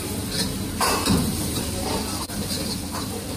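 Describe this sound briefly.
A metal spatula scraping and stirring onion-tomato masala in a metal wok over a gas flame, the masala sizzling as it fries.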